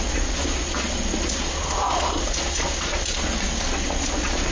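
Egg-and-milk omelette frying in a pan: a quiet, steady sizzle with scattered small pops and crackles.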